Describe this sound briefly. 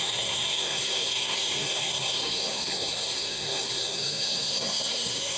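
Hot air rework station blowing a steady hiss of hot air through its nozzle onto a surface-mount chip, reflowing the solder.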